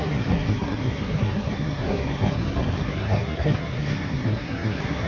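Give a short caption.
Indian Railways passenger train of LHB coaches rolling past along the platform: a loud, steady rumble of wheels on rails, with a few faint knocks as the wheels cross rail joints.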